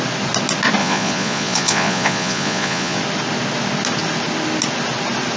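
Computer mouse clicking: about eight short, sharp clicks, some in quick pairs, spaced irregularly over a faint steady hiss.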